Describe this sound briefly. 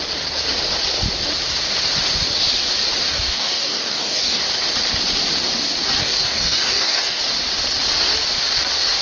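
Skis sliding over packed snow: a steady hiss.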